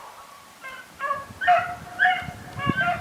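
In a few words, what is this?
beagle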